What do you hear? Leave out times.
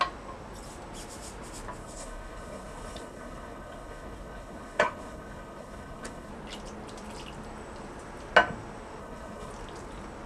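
Seasoning liquid trickling and splashing from a pot onto perilla leaves in a glass dish, with four sharp clinks of the pot or utensil against the dish, the last two the loudest.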